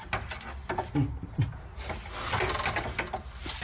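A metal wrench clicking and scraping on a rust-seized brake line fitting in irregular small knocks, as the fitting refuses to come loose.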